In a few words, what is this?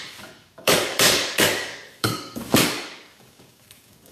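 hammer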